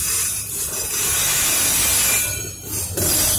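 Freight train of autorack cars rolling past close by: a low rumble of wheels on rails under a loud hiss that swells and dips every second or two as the cars go by.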